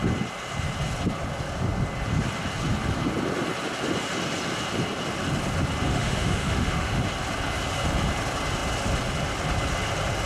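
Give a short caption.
Case IH Axial-Flow 9230 combine harvester running under load while cutting wheat: a steady mechanical drone with a thin high whine on top. Gusts of wind buffet the microphone with uneven low rumbles.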